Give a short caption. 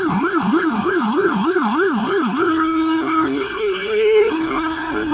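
Scania fire engine's siren cycling through its modes.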